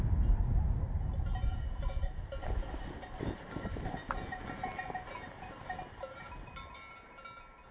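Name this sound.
cowbell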